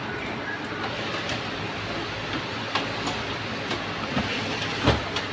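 HP Color LaserJet Pro M176n laser printer, freshly powered, running steadily with faint scattered ticks while it is handled and turned on the desk. A low thump about five seconds in.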